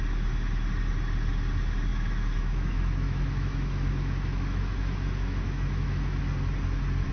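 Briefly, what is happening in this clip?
Toyota Tarago van's engine idling steadily with the air-conditioning running, with a thin high whine from the fan belt, which the owner takes to be a little loose.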